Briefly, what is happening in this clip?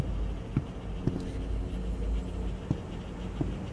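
Cat purring close by, a low steady throb.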